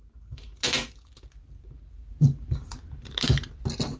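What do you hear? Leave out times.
Several short tearing and crinkling bursts of clear tape being pulled and pressed over the cracked glass back of an iPhone XS Max, with a few light clicks of a plastic spudger on the phone's internals.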